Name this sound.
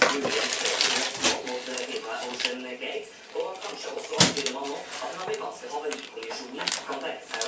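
packaging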